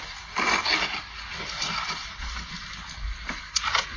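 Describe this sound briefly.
Snow shovel scraping and crunching through snow in irregular strokes as it is dragged along.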